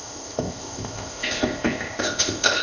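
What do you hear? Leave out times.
Wooden pestle pounding and mashing tomato chili paste in a mortar.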